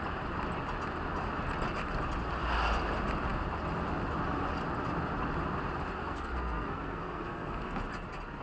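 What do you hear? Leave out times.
Steady in-cabin driving noise from a road vehicle at speed: low engine hum and tyre rumble on the road.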